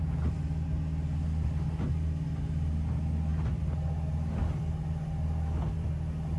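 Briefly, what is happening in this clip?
Boat engine droning steadily at cruising speed, heard from inside the enclosed cabin, with the rush of water along the hull. Now and then a short thud as the hull slams into the chop.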